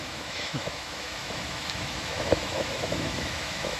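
Steady low background noise with a faint click about two and a half seconds in.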